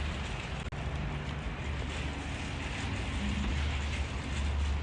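Steady low rumble and hiss of outdoor street noise, with a brief drop in sound about a second in.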